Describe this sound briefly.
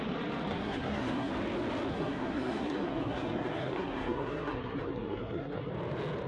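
Blue Angels F/A-18 Super Hornet jets flying past.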